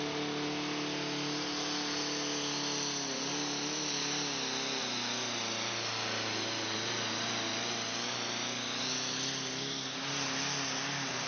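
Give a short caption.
A Fiat 640 tractor's diesel engine running flat out under full load as it drags a tractor-pulling sled: a loud, steady drone with a thin high whine above it.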